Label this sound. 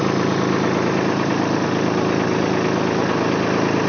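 tractor engine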